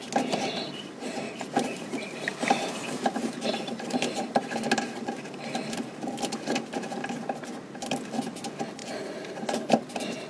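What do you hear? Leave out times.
A hand tap turned in a tap wrench, cutting a thread in the lathe's cast-iron bed: faint, irregular metallic clicking and scraping as the tap is worked round.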